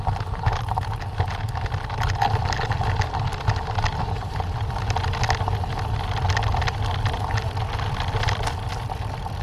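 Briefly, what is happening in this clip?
Mountain bike ridden over a rough dirt and gravel track, heard from a camera on the moving bike: a steady low rumble of tyres and wind on the microphone, with scattered knocks and rattles as the bike goes over bumps.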